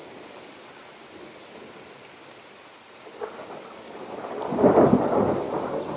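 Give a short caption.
Thunder over steady rain.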